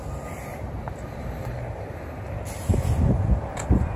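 Outdoor background of a car lot: a steady low rumble of traffic. About three seconds in comes a short burst of noise, and a knock follows near the end.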